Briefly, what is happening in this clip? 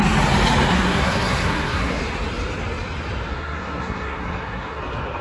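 A vehicle passing.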